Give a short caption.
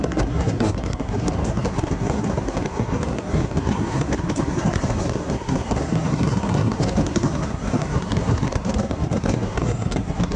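1995 Dodge Neon ACR race car heard from inside the cabin at speed: its four-cylinder engine runs hard under load over loud road noise and cabin rattle.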